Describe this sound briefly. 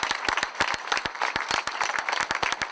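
Audience applauding.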